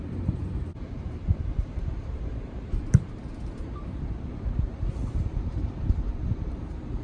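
A football kicked once: a single sharp thud about three seconds in, over a steady low rumble.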